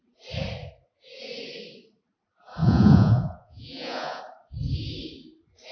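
A class of students saying English vowel sounds aloud in unison, one short vowel at a time with brief pauses, heard distantly and breathy through a handheld microphone.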